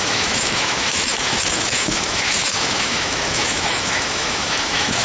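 Soft, high-pitched jingling that comes in short, irregular bursts, with a few faint clicks.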